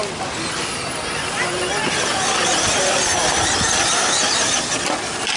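Electric radio-controlled short-course trucks running on a dirt track: a high motor whine and tyre noise that grow louder from about halfway, with two sharp knocks near the end.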